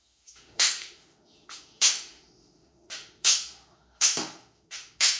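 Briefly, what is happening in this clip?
Coconut being chopped open.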